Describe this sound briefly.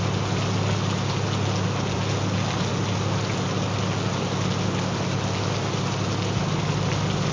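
Steady gentle rain, with steady low tones (binaural frequency tones) humming underneath.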